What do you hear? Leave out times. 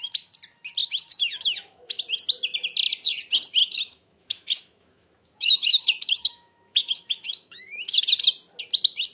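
European goldfinch (chardonneret) singing in a cage.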